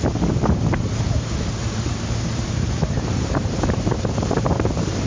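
Wind buffeting the microphone over the low running of a boat on open water, with many short, sharp water slaps and splashes, busier in the second half.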